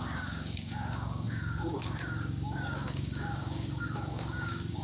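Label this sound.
bird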